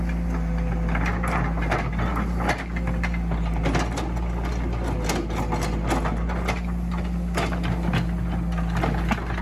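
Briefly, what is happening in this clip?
Caterpillar hydraulic excavator's diesel engine running steadily under load, with frequent irregular knocks and clatter as the arm and bucket work.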